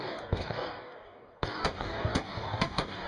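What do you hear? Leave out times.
Rainier Arms RUC AR-15 rifle with a 16-inch barrel being fired.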